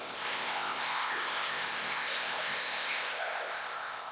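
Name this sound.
drill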